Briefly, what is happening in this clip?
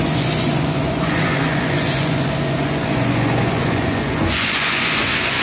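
Automatic CNC lathe line machining aluminium wheel spacers, running with a steady machine hum and scattered clicks.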